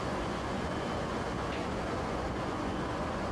Grevenbroich, Germany - Gantry moving along the coal mountain, cracking as it goes
A lorry passes, the conveyer belts stop, an alarm sounds and one of the huge gantries that straddle the coal mountains very slowly changes position. I am observing this from amongst trees. It is a very windy morning.
2 November 2012, 12:36